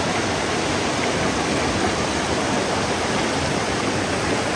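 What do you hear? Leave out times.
Shallow mountain river running fast over rocks and small rapids: a steady, even rush of water.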